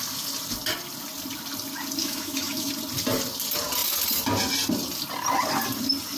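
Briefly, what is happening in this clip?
Kitchen mixer tap running into a stainless steel sink while a metal pot and bowl are washed under it, with the water stream briefly interrupted and occasional sharp clanks of metal against metal.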